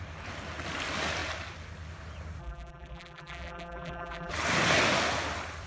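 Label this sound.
ocean waves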